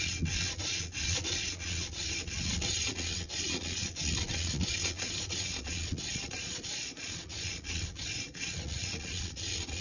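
A 150-grit diamond sharpening stone on a guided rod-and-arm sharpening system rasping back and forth along a steel knife edge in quick, even strokes. The arm has not yet been locked down, so it has some play.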